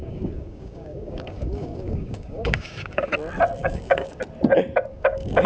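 Steady low rumble of the fishing boat and the sea, with scattered sharp clicks and knocks from fishing tackle being handled in the second half, and faint voices in the background.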